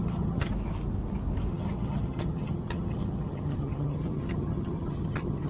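Eating sounds: scattered small clicks and crackles from chewing and from hands picking at a sandwich and its wrapping, over a steady low hum.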